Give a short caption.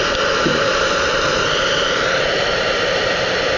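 Handheld hot-air blower running steadily, heating carbon-fiber vinyl film to make it pliable as it is pressed into a roof groove. It makes a loud, continuous rushing whir, and its tone shifts a few times.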